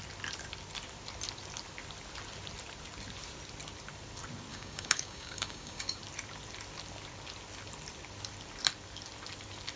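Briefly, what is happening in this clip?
Cats eating dry kibble: faint crunching, with a handful of sharp clicks spread through.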